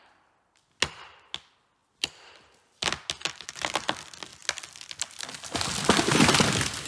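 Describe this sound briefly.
A giant white pine being felled.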